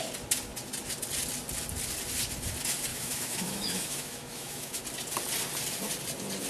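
Dry fallen leaves rustling and crackling under the paws of six-week-old Irish Wolfhound puppies as they walk and play through them. A few brief high squeaks come near the start, in the middle and near the end.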